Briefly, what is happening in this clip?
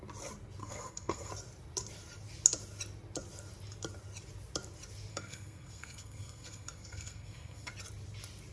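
A utensil stirring and scraping in a bowl.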